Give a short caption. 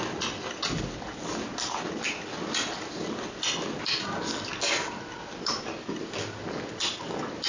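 Close-miked chewing and mouth sounds of someone eating pork and rice by hand: short, irregular smacking clicks.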